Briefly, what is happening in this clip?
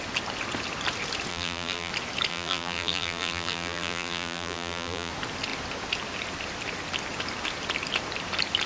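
Ragdoll cat lapping water from a plastic bowl: a fast, faint run of small wet ticks and splashes that goes quieter now and then, with a few sharper clicks.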